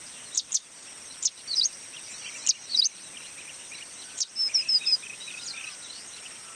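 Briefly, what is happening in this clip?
Birds calling over a steady, high insect drone.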